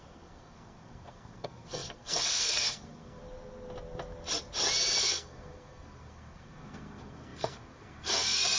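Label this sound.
cordless drill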